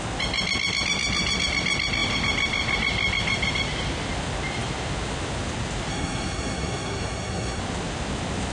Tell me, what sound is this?
Recording of some plovers screeching as they fly over late at night, with distant cars in the background.
Recorded in Brisbane, Australia using a BP4025 microphone and ZOOM F6 floating-point recorder.